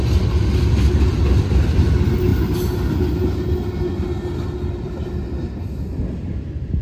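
Freight train of tank cars rolling past: a steady rumble of steel wheels on the rails with clickety-clack and a clank about two and a half seconds in, growing a little quieter in the second half.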